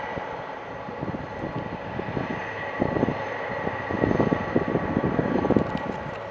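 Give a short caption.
Boeing 747-400F freighter's four turbofan engines running as it rolls along the runway after landing: a steady whine with a high held tone.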